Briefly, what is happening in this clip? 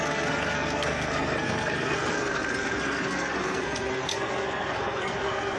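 Massey Ferguson 1433 compact tractor's diesel engine running steadily under load while skidding logs.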